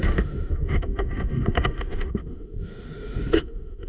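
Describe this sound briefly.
Muffled underwater sound as picked up by a submerged camera.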